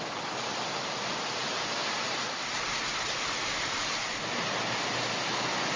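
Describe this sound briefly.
Heavy rain pouring down onto a flooded road.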